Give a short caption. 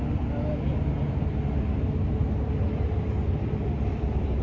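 Busy street ambience: a city bus's engine idling close by with a steady low hum, with cars driving past and passers-by chatting.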